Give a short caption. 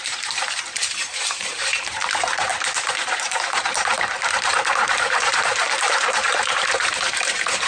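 Wire whisk beating eggs, sugar and melted butter in a bowl.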